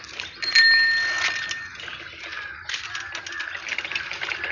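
A child's bicycle bell rung once: a single bright ding about a second in that rings on and fades over about a second.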